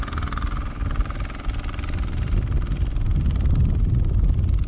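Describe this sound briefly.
A Kubota two-wheel walking tractor's single-cylinder diesel engine running steadily under load as it tows a trailer loaded with sacks of rice.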